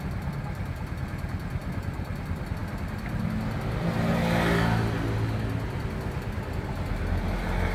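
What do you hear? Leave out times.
Motor vehicle engines running with a steady low rumble.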